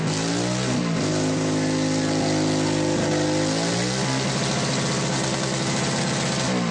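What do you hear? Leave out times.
Honda Rebel motorcycle engine revved hard through its exhaust.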